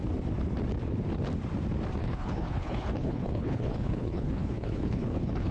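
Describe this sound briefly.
Strong wind buffeting the microphone over the steady rumble of a moving train, with faint knocks here and there.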